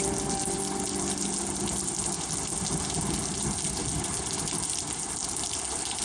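Steady rain pouring down, an even dense hiss of drops.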